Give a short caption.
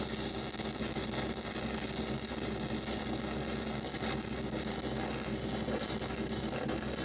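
Stick welding arc from a large 8010 cellulose rod: a steady crackling, sizzling hiss with small pops.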